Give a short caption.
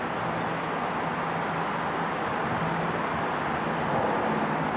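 Electric locomotive standing still with its equipment running: a steady whooshing blower noise with a low hum under it.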